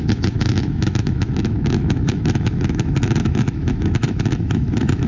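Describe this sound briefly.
Fireworks display at close range.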